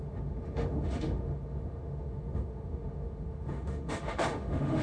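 Household drawer being opened, rummaged through for a knife and shut: a few scattered knocks and clatters, the loudest clunk about four seconds in.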